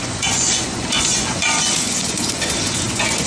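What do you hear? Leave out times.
Shredded cabbage and carrot frying in a wide iron wok, with a steady sizzle.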